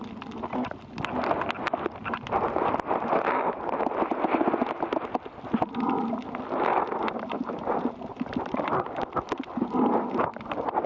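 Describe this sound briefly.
Underwater recording of a diver's breathing.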